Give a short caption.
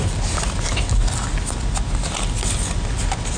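Thin cardboard being bent and handled, with scattered small rustles and clicks.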